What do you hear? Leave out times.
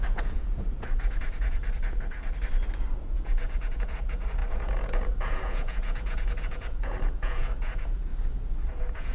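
Felt-tip Sharpie marker scratching across paper in quick strokes while filling in a solid black area, with a few short pauses.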